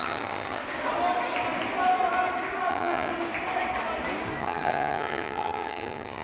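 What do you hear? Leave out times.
Basketball being dribbled on a gym floor amid players' and spectators' voices echoing in the hall.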